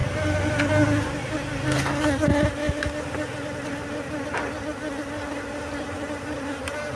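A mass of honeybees buzzing, a steady hum. About two seconds in, a bump and a few clicks and rustles as hands work among the bees and the plastic lining.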